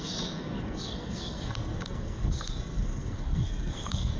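Birds chirping, a run of short falling chirps, over the steady low rumble of wind and tyres heard from a camera riding on a bicycle. A few sharp clicks and low thumps come in the second half.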